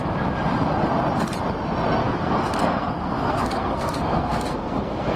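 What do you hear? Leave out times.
Four-engined Boeing 747-400 freighter passing low on final approach.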